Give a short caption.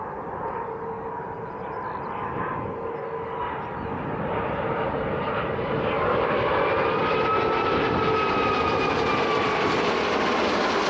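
Airbus A330-200 with Rolls-Royce Trent 700 turbofans passing low overhead on final approach.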